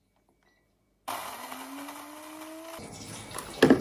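A kitchen coffee maker in use. After a silent start comes a hiss with a rising tone for about a second and a half, then a short clatter of plastic and glass parts near the end as the machine is handled.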